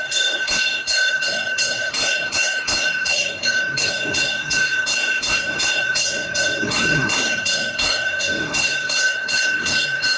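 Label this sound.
bell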